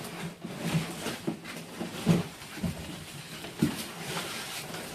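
Packaging being handled inside a large cardboard box: plastic wrapping rustling, with irregular knocks and bumps against the box every half second or so.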